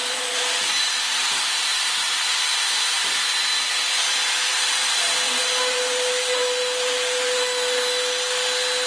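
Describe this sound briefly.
Small trim router with a half-inch straight bit running at speed, milling cured fiberglass-reinforced epoxy and particle board flush.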